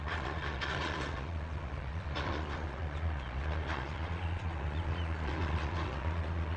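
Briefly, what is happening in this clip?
GMCU-15 diesel-electric locomotive approaching along the track, its low engine drone growing steadily louder.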